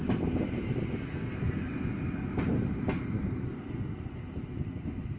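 EN57AKM electric multiple unit running along the platform and pulling away, a low rumble with a few sharp wheel clicks over rail joints; the sound fades as the last car draws off.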